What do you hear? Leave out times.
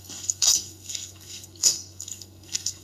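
A fork stirring shredded cheese, chicken and egg in a mixing bowl: quiet squishing with a few sharp clinks of the fork against the bowl.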